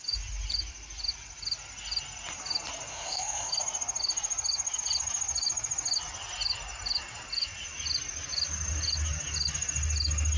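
Night insect chorus: a cricket chirping steadily, a little over two chirps a second, over a continuous high-pitched insect trill, with a low rumble underneath that grows in the second half.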